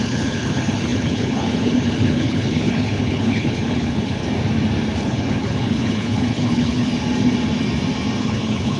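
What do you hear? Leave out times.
Indian Railways LHB passenger coaches rolling past: a steady rumble of wheels on rail.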